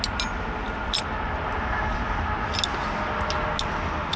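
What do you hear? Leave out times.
A few light metallic clicks, scattered, as a dog-proof raccoon trap and its chain are handled, over a steady low rumble.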